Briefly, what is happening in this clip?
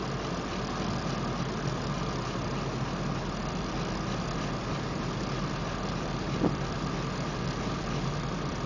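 Vehicle engine and road noise heard from inside the cab while driving slowly, a steady rumble.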